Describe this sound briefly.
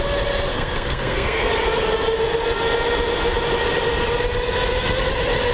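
Electric go-kart motor whining under way.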